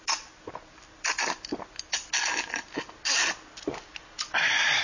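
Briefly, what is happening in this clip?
Close-up eating sounds: slurping and chewing chunks of watermelon hwachae (watermelon in cider with ice).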